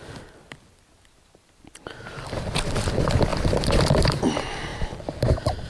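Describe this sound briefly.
A person sniffing and breathing.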